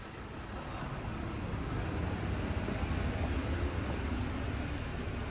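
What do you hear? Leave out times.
Inside an Alexander Dennis double-decker city bus.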